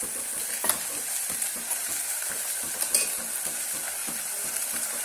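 Marinated mutton sizzling and crackling as it goes into hot mustard oil and fried onions in a pot, stirred with a perforated metal spoon. The spoon clicks against the pot twice.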